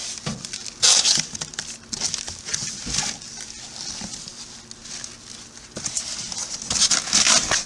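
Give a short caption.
Brown packing paper rustling and crinkling as it is pulled out of a cardboard box, with bubble wrap around the parts, in irregular bursts.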